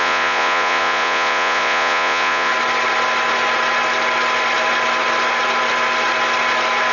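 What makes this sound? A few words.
metal lathe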